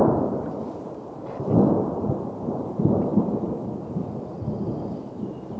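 Low rumbling noise that swells and fades in several waves, loudest near the start and again about two seconds in, with one sharp click at the very start.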